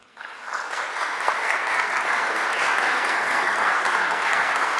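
Audience applauding: the clapping starts suddenly, fills out within the first second and then holds steady and dense.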